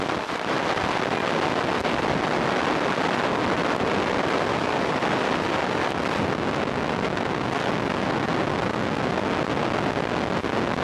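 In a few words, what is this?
noise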